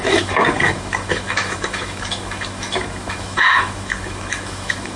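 Close-up eating sounds of a large sea snail: small wet clicks and smacks of chewing and of the soft snail meat being pulled apart by hand, with a louder click about half a second in and a brief louder mouth sound about three and a half seconds in.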